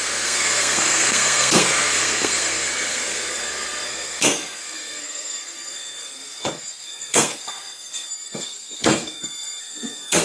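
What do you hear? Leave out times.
About a dozen sharp knocks at irregular intervals.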